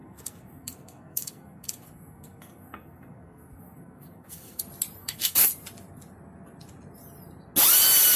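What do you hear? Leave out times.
Golconda GS-1503 extended pneumatic die grinder running free.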